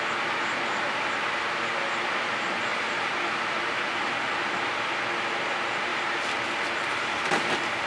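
Steady background hum and hiss, with one sharp click about three-quarters of the way through and a soft brief rustle near the end.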